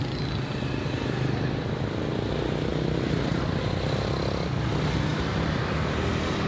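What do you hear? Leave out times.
Busy street traffic, mostly motorbikes and scooters with a few cars, passing close by: a steady, dense mix of small engines running and tyre noise.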